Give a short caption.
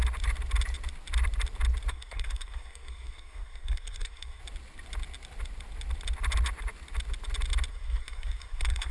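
Wind buffeting the microphone of a helmet camera on a moving bicycle, a rumble that swells and fades unevenly, with knocks and rattles from the bike and tyres on a bumpy dirt trail.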